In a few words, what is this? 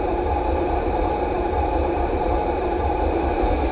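rumble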